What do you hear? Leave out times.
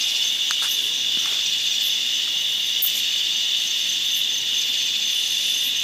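Steady, high-pitched chorus of night insects chirring.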